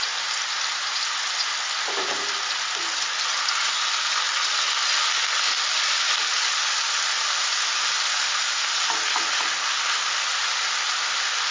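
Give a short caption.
Chopped onion sizzling steadily in olive oil in a nonstick frying pan, salted to help it sweat and soften, while a silicone spatula stirs it and knocks lightly against the pan a few times.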